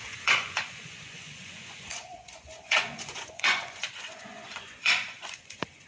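Steel E and I laminations of a step-up transformer core being worked loose from the stack, giving about six sharp metallic clicks and clinks at irregular intervals.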